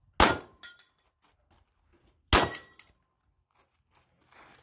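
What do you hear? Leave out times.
Handgun shots fired one at a time while moving through a practical shooting stage: three sharp reports.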